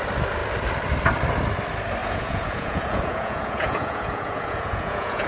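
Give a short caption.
Caterpillar E120B hydraulic excavator's diesel engine running steadily as the boom and bucket work, with a few sharp knocks and clanks from the machine.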